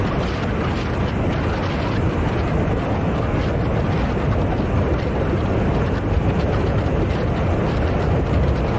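Loud, steady rush of air over a camera mounted under the belly of a radio-controlled Mibo A-10 model jet in flight, mixed with the jet's engine noise.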